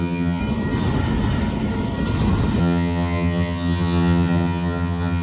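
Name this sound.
freight train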